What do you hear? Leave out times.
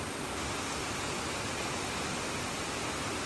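Heavy rain falling steadily on a tin roof: a dense, even rush of noise that neither builds nor lets up.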